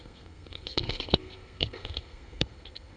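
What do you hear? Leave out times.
Camera being handled and set down on a concrete floor.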